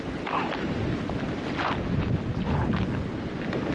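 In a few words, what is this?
footsteps in water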